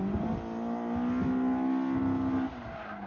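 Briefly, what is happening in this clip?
Classic Mini's four-cylinder engine on individual throttle bodies revving hard in first gear as the car accelerates past.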